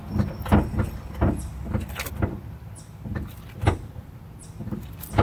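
About ten irregular knocks and thumps, a second or less apart, the loudest about half a second in and again about five seconds in.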